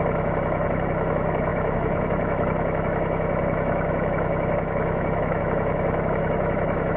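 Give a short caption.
Compact tractor's engine running steadily.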